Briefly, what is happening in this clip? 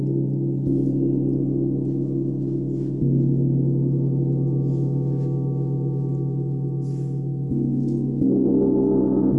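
A 32-inch UFIP brass symphonic tam-tam struck several times, each stroke adding to a low, layered ringing hum.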